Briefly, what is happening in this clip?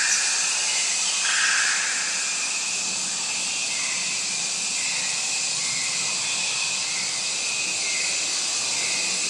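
Recorded jungle soundscape played through an art installation's smart speakers: a steady hiss of insects and frogs.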